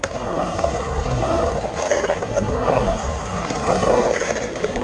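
Skateboard dropping in on a vert ramp: a sharp click just after the start, then the wheels rolling loudly on the ramp, swelling and fading about once a second as the board rides up and down the transitions.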